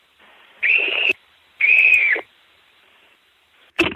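Two short, high whistled notes about half a second apart, each rising slightly and falling away, heard through a telephone line.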